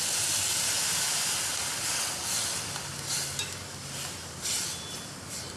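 Full-cream milk poured into a hot steel pot of rice roasted in oil, sizzling loudly the moment it hits the hot oil. The sizzle starts suddenly and slowly dies away, swelling briefly a few times as more milk goes in.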